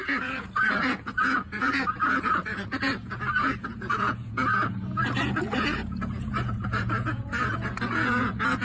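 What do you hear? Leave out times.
Domestic ducks quacking loudly and almost without a break, a dense chorus of honking calls.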